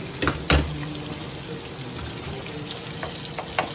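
Onion and spice masala sizzling steadily in a frying pan as it is stirred with a wooden spatula, with a few knocks of the spatula against the pan, the loudest about three-quarters of a second in and several more near the end.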